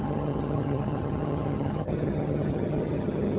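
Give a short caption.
Airliner cabin noise heard from a window seat.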